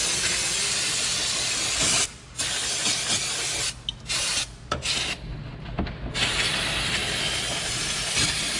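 Aerosol brake cleaner spraying in long hissing bursts, with a few brief breaks between them.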